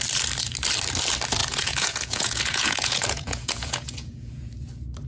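Shiny foil wrapper of a Panini Donruss basketball card pack crinkling and crackling as it is torn open by hand. It stops about four seconds in, once the cards are out.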